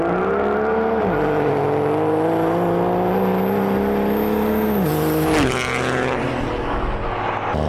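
Built inline-six turbo-diesel of a third-generation Dodge Ram Cummins held at high revs during a burnout, with a high whine riding above it. About five seconds in the revs drop sharply, then climb again near the end.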